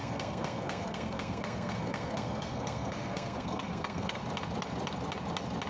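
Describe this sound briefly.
Motor-driven power hammer forging a hot curved steel blade on its anvil block: a fast, steady stream of metal-on-metal blows that starts abruptly.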